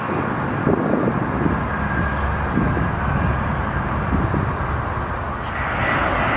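Jet airliner's engines rumbling as it slows on the runway after landing. About five and a half seconds in, a steady high whine from another approaching jet comes in.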